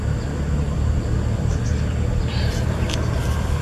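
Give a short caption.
Steady low rumble of wind on the microphone in an open field, with faint small clicks and rustles over it.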